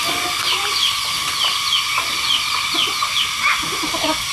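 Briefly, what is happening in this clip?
Farmyard chickens clucking softly, with many short high chirps over a steady high background tone.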